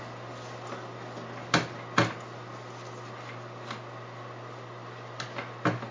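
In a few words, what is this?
radiator mounting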